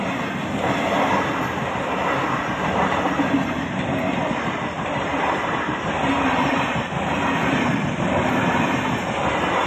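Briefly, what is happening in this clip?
Electric EMU local train passing at speed close by, its wheels and coaches making a steady loud rumble and clatter on the track.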